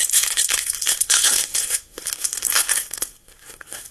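Crinkling and rustling of a plastic-foil Donruss Optic football card pack wrapper as it is handled and torn open, dense for the first three seconds, loudest about one and a half seconds in, then quieter.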